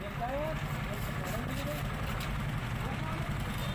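A vehicle engine idling steadily, with faint voices in the background.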